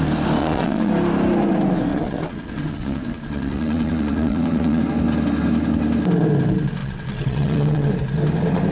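Ford Mustang GT4 race car's V8 engine running, with the revs rising and falling several times in the second half.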